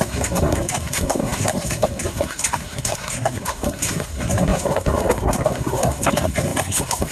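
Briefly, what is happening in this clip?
Hooves of a Gelderlander horse in harness clip-clopping steadily as it pulls a carriage, over a steady low rumble.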